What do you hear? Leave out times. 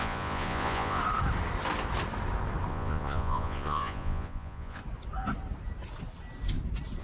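A vehicle driving past.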